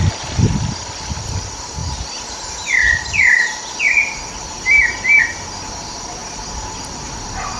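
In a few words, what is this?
thrush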